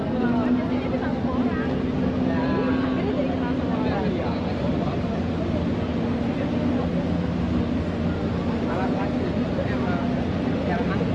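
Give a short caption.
Indistinct chatter of several people's voices over a steady low rumble.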